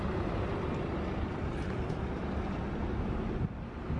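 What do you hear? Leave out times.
Truck engines running with steady road-traffic noise.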